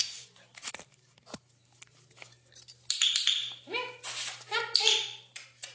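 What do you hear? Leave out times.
A young puppy whining and yipping close to the microphone.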